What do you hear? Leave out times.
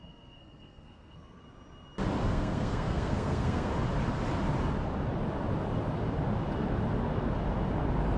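Steady road traffic noise of a busy city street, heard from the sidewalk.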